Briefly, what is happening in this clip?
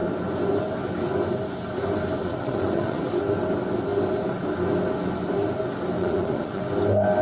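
Hotpoint 9530 washing machine running in its spin: a steady machine hum.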